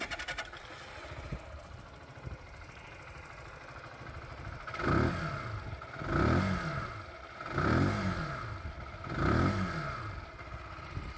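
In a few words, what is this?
motorcycle engine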